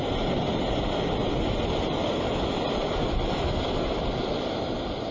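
Ocean surf breaking and washing over a rock ledge in a steady rush, with wind buffeting the microphone.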